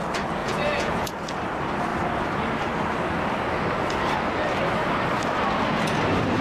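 Raging Bull roller coaster train rolling slowly on its steel track, a steady rumble that grows gradually louder, with a few sharp clicks.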